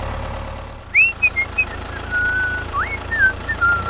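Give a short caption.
A tractor engine sound running steadily at idle.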